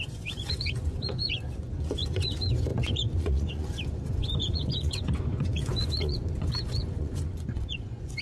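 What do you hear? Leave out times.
Newly hatched Ameraucana chicks peeping.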